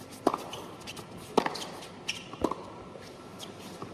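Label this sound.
tennis ball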